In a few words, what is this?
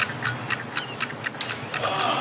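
clock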